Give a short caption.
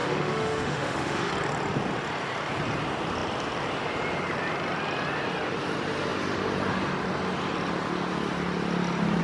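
Kobelco tracked excavator's diesel engine running while it digs, its note swelling several times as the bucket works, over a steady mechanical noise.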